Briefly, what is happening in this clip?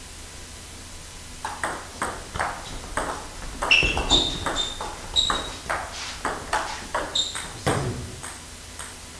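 Table tennis ball being hit back and forth, faint clicks of ball on rackets and table in two rallies.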